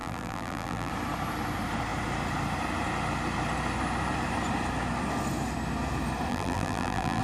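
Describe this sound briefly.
Heavy diesel earthmoving machinery running steadily and loudly.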